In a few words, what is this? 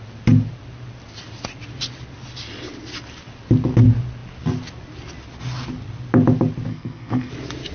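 wooden handle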